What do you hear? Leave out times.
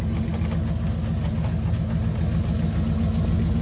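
Dodge pickup truck's engine running at low speed as the truck rolls slowly up, growing a little louder as it comes closer.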